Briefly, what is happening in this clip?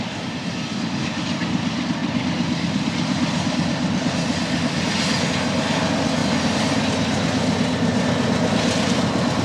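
Diesel locomotives of an approaching freight train, a steady low engine drone growing louder.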